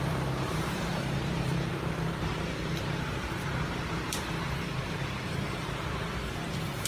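Steady low drone like an engine running, with a few faint clicks.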